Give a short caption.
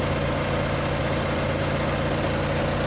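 Iseki TA-C55 crawler tractor's diesel engine running steadily, a constant hum.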